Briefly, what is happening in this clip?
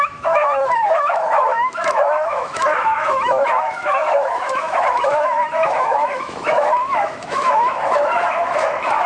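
A pack of beagles giving tongue while hunting roe deer, many hounds baying and yelping over one another.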